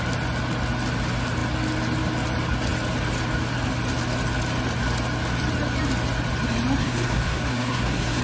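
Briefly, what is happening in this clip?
Steady low machine hum of kitchen equipment at a flat-top griddle.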